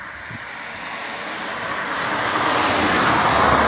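A passing vehicle, its noise swelling steadily louder and peaking near the end.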